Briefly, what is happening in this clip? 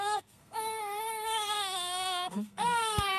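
Newborn baby crying: four wails.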